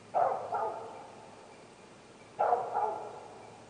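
Two loud animal calls in a forest, about two seconds apart, each a quick double note that fades briefly.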